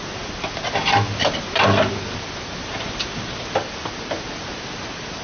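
A hand tool clicking and knocking against the metal parts of a small metal lathe. There is a quick cluster of sharp knocks, the loudest about one and a half seconds in, then a few lighter ticks.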